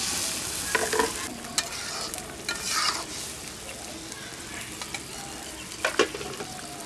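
A watery spice masala bubbles and sizzles in a karahi with a steady hiss, while a metal spatula stirs it and now and then scrapes and clicks sharply against the pan.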